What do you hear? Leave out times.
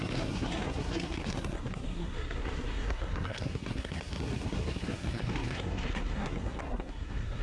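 Heavy wind buffeting on the microphone at riding speed on a Kymco Xciting 250i maxi-scooter, with the scooter's engine and road noise underneath. It is loud and steady.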